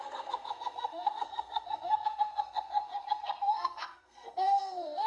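High-pitched laughter in rapid repeated bursts, with a brief pause shortly before the end before the laughing resumes.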